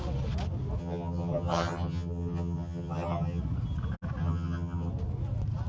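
Voices of people talking close by in a crowd over a heavy, continuous low rumble. The sound drops out for an instant about four seconds in.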